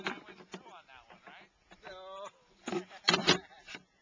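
People's voices in short remarks and a held exclamation, with a loud burst of scraping or knocking noise near the end.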